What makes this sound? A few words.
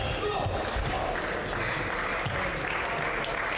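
table tennis ball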